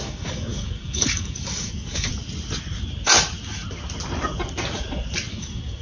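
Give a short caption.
Mucking out a goat stall: a pitchfork scraping and lifting wet hay and manure into a steel wheelbarrow.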